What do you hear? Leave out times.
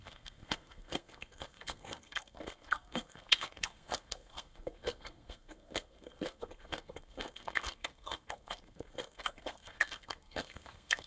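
Close-miked chewing of ramen noodles with bean sprouts: many small crunches and mouth clicks at an uneven pace.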